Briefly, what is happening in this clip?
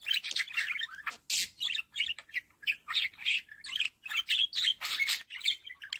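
Pet budgerigars chattering and warbling: a continuous run of rapid chirps, squeaks and clicks.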